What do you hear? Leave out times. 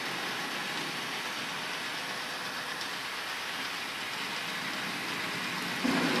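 Motor-driven twin-turntable pantograph drawing machine running: a steady mechanical rumble and whir from its turntables and wooden linkage as the pen traces lines.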